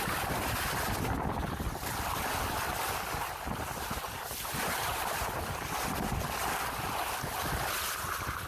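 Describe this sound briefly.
Water rushing and splashing along the hull of a Hunter 356 sailboat under sail, its bow wave breaking against the side, with wind buffeting the microphone. The rush rises and falls in surges, with a sharper splash now and then.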